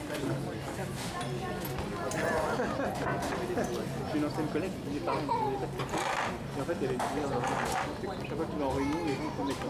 Place Victor Hugo, Saint-Denis, France - Outside Cafe Le Khédive
This recording is one of a series of recording, mapping the changing soundscape around St Denis (Recorded with the on-board microphones of a Tascam DR-40).